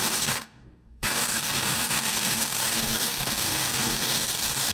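MIG welding arc on steel, a steady frying hiss: a short bead stops just after the start, then a long unbroken bead runs from about a second in.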